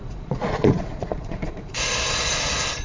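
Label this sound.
bell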